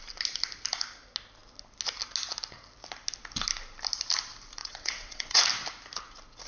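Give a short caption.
Small plastic wrapper from a Kinder Surprise toy capsule being crinkled and torn open by hand: a run of short, irregular crackles.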